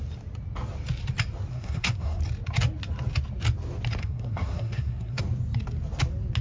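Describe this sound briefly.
Farrier's hoof knife paring the sole of a horse's hoof: a quick, irregular run of short slicing and scraping strokes and clicks as horn shavings come away.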